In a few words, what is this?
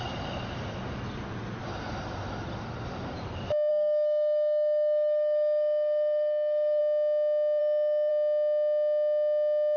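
test tone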